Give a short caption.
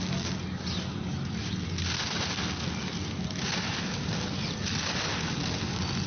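Dry sand-cement lumps crumbled and crushed by hand: a gritty crunching with many sharp crackles as pieces break and the powder pours through the fingers.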